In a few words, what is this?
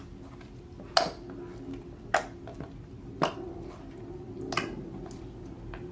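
slime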